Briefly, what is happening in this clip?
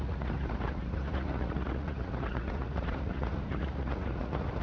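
Wind buffeting the microphone over a steady low rumble, with frequent small crackles.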